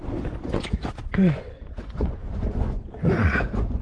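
A man grunting with effort as he squeezes and climbs up through a narrow rock opening: two short grunts that fall in pitch, the second and louder one near the end. Between them come scuffs and scrapes of clothing and feet on rock and gravel.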